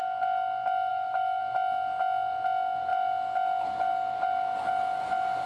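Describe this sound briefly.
Japanese level-crossing warning bell ringing in a rapid, even pulse while a Tsugaru Railway Tsugaru-21 diesel railcar approaches and passes, wheels clattering over the rail joints.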